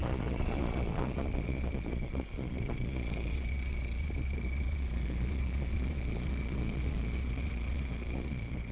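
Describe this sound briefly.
Motorcycle engine running as the bike rides along, with a low rumble and a rushing noise of moving air on the microphone.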